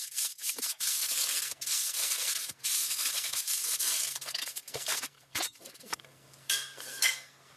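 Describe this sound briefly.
Aluminium foil being crinkled and crumpled while sandwiches are wrapped.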